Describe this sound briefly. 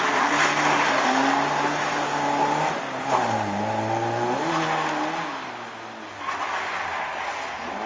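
Lada saloon's four-cylinder engine revving hard, its pitch rising and falling again and again as the car is driven around a tight course.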